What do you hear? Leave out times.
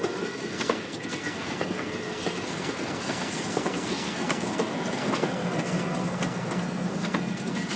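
Steam-hauled passenger excursion train rolling by, its wheels clicking steadily over the rail joints.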